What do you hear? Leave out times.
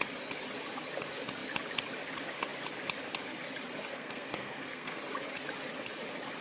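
Shallow stream trickling steadily over rocks.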